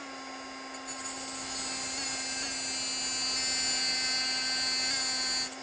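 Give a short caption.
A handheld rotary tool (a knockoff Dremel) running steadily with a cutoff wheel, grinding into a key to deepen the cut for its last pin.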